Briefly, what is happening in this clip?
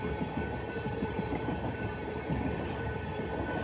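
Freight train of tank cars rolling steadily through a grade crossing, its steel wheels rumbling and clicking over the rails without a break.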